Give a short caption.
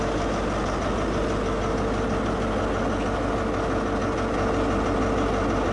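Diesel engine of a Class 43 HST power car, 43092, idling at a standstill: a steady, unchanging engine note with a constant whine over it.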